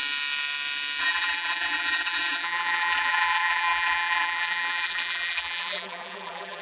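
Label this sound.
TIG welder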